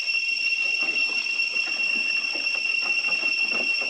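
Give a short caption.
A steady, high-pitched insect drone from the surrounding forest, with scattered light knocks and scuffs as macaques move and tussle on a wooden roof.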